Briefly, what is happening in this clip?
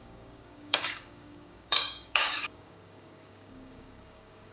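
A metal spoon scraping and clinking against a dish in five short, sharp bursts while spooning out raspberry jam.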